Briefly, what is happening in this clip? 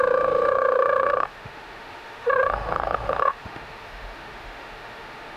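Two loud, rattling turkey calls.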